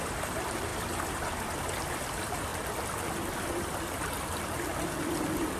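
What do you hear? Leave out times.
Water from a spring running steadily in a shallow flow over gravel and stones, trickling and babbling.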